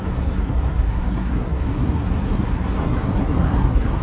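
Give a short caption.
Steady rumble of passing road traffic.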